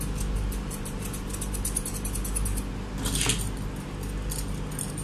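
Grooming scissors snipping in quick runs of small metallic clicks as a Pomeranian's face fur is trimmed, over a steady low hum.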